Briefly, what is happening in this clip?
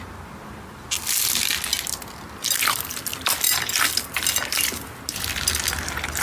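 Hands pressing, squeezing and pulling slime, making sticky pops, crackles and crunches. The crackling is dense and nearly continuous for most of the time.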